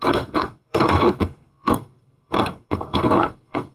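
Adjustable crescent wrench turning the bonnet nut off a quarter-turn faucet cartridge: a series of short, irregular metallic scrapes and clicks as the nut is worked loose.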